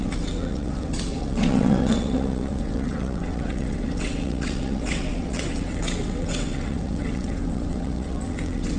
S. Polo, Venezia, Italien - campo s. polo
campo s. polo, s. polo, venezia
Venezia, Italy, 9 October 2015